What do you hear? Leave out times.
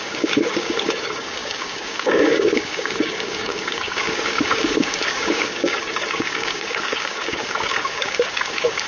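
Underwater sound picked up by a snorkeler's submerged camera: muffled water movement with irregular bubbling pops and clicks, some of them sharp and loud.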